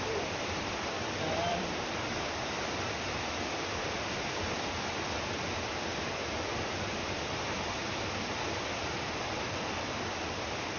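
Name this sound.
hiss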